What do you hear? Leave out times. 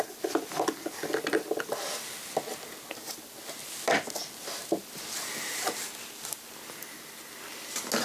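Handling noise from a satellite LNB being taken apart by hand: its plastic cap and metal housing click, knock and scrape against a small screwdriver and the table. There are scattered sharp clicks throughout and a few denser bursts of scraping and rattling.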